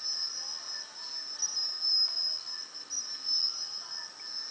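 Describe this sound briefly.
Steady high-pitched whistling tone with fainter steady tones beneath it: audio feedback between the iPod touch playing the GoPro's live-preview sound and the microphones.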